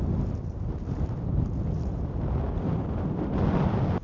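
Wind buffeting the microphone outdoors: a steady low rumble with no other clear sound.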